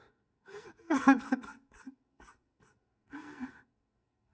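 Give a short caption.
A young man crying.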